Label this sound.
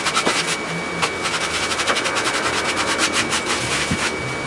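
fur scrubbing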